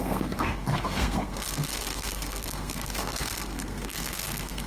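Shih tzu chewing a piece of bread: a dense run of quick, sharp crackles that thickens about one and a half seconds in.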